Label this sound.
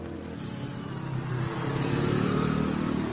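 motorcycle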